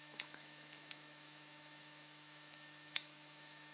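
A few small metallic clicks and ticks from a hex key and the steel parts of a DIY PCP airgun trigger being handled. The sharpest click comes about three seconds in, over a steady low hum.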